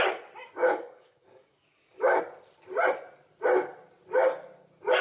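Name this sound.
dog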